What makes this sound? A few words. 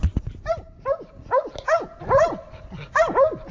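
dog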